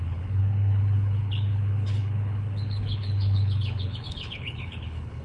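Birds chirping outdoors, with single chirps early and a quick run of falling chirps in the middle. Under them runs a low steady hum that stops about four seconds in.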